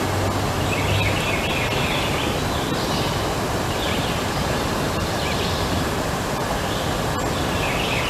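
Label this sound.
turkey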